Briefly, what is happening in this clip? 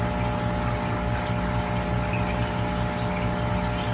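Aquarium pump and air bubbler running: a steady hum with a faint wash of bubbling water.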